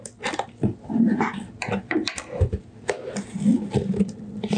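Packing tape being peeled off a cardboard shipping box: irregular crackling and ripping, with the cardboard flap rubbing and creaking as it is pulled up.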